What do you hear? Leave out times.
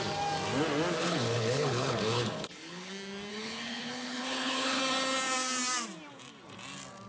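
Radio-controlled speedboat's electric motor whining as the boat runs across the water, its pitch wavering up and down with the throttle.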